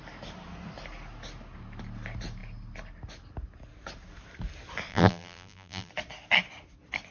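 Toy poodle breathing noisily, then making a quick string of short, sharp breaths, the loudest a little past halfway, during what the owner suspects is reverse sneezing.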